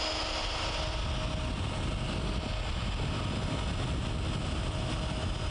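Festool 2200 plunge router running steadily with a high whine while plowing a groove into the polyurethane foam core along the edge of a fiberglass door.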